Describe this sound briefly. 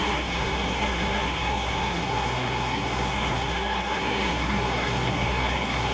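Fire pumper engine running steadily at the drill while drafting water from a portable tank through hard suction hoses: a low engine drone with a steady high whine over it and the rush of water.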